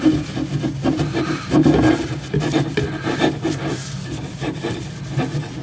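Cotton buffing towel rubbed briskly over a chrome drum rim in repeated back-and-forth strokes, wiping off chrome polish residue after the rust has been rubbed out.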